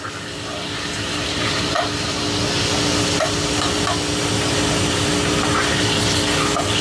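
Wooden spoon stirring and scraping the bottom of a frying pan of simmering stock, which sizzles steadily and slowly grows louder, loosening the browned bits stuck to the pan. A few sharp knocks of the spoon against the pan, around one and a half and three and a half seconds in.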